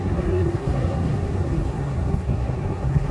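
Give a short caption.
Crawler crane's diesel engine running steadily under load while holding and hoisting a heavy gantry main beam, a constant hum with a couple of held whining tones.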